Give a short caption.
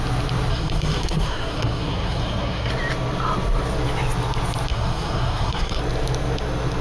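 Mother cat licking her newborn kitten: irregular soft wet clicks and smacks from her tongue, over a steady low hum in the room.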